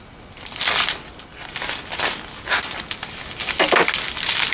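Plastic poly mailer being opened, crinkling and rustling in several short bursts, the loudest about four seconds in.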